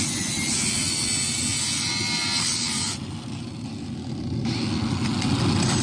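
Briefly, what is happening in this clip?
Angle grinder running steadily, its abrasive disc pressed again and again against a forged steel knife blade held in a vise.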